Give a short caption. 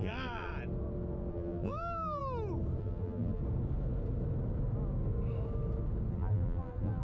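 Cammed Roush Mustang's 5.0 V8 heard from inside the cabin.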